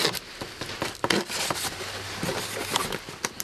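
Packing tape on a cardboard box being slit with a knife and peeled back: irregular crackling, scraping and ripping.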